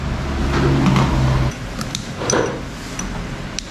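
Food-serving sounds of a soup ladle and bowl, then a few sharp clicks of kitchen scissors cutting meat in the bowl, over a steady low hum. A louder low drone with a steady pitch swells about half a second in and cuts off suddenly after about a second.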